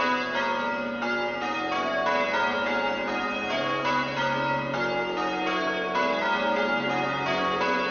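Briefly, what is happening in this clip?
A ring of eight English change-ringing bells being rung full circle, the bells striking one after another in a steady, even rhythm, their tones overlapping and ringing on.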